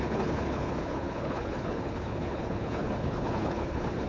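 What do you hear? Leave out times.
Drift kart running on track, heard from a camera mounted on the kart: a loud, steady drone of motor and tyre noise with no sharp revving.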